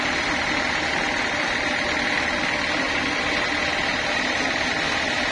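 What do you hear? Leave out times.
Band sawmill running, its blade cutting through a dry mahogany log.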